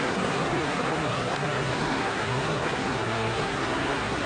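Steady hiss of breaking surf and wash in the shallows, an even rushing noise with no rise and fall of single waves.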